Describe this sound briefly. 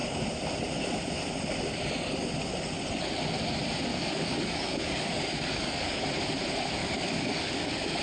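Fast-flowing water rushing steadily down a concrete-lined canal, churning white over the outflow.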